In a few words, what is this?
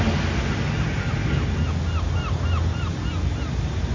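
wind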